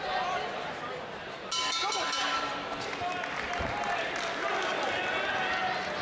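Boxing ring bell struck several times in quick succession about one and a half seconds in, its tone ringing on and fading: the bell ending the round. Arena crowd noise and shouting underneath.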